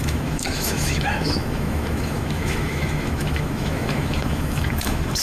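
Close-miked mouth sounds of a person chewing raw fish sashimi, over a steady low hum, with a few sharp clicks near the end.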